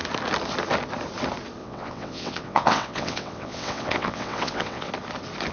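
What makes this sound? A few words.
plastic bag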